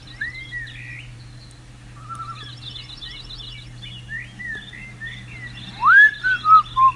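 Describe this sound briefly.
Park birdsong ambience of scattered chirps and trills.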